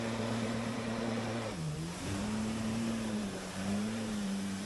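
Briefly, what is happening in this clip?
Yamaha personal watercraft's engine running at speed.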